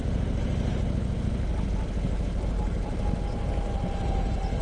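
Harley-Davidson Road King's V-twin engine running steadily as the sidecar combination rides along.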